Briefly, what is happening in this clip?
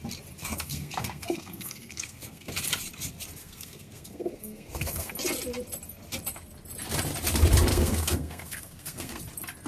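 Domestic pigeons cooing over and over in a loft, with a few brief louder rustles.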